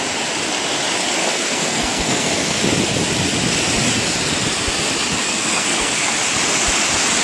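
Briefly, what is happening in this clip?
Muddy floodwater rushing down a river in spate, a steady, loud rush of churning water.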